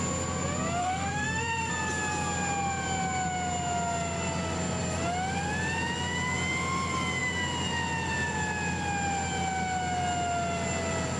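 Fire truck siren heard from inside the cab. It winds up twice, about half a second in and again about five seconds in, each time climbing quickly and then sliding slowly down. Under it runs the steady drone of the truck's engine, and a constant high whine sits over everything.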